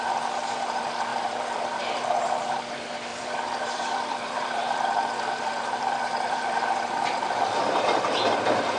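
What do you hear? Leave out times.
LG WD12596 front-loading washing machine running a rinse.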